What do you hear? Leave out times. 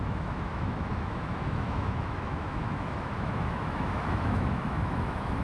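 Road noise and wind rumble from a vehicle driving through city streets.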